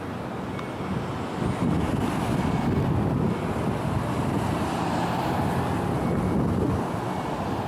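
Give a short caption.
Roadside traffic.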